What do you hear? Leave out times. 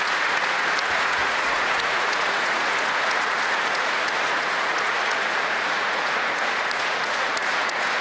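A large seated audience applauding in a steady, unbroken ovation.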